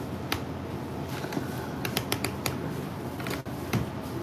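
Several light, sharp clicks and ticks, with a quick run of them about two seconds in, over a low steady hum.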